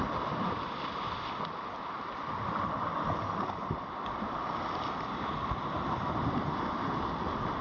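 Steady wind buffeting the microphone over breaking surf, a continuous rushing noise.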